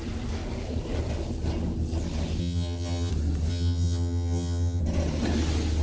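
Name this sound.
lift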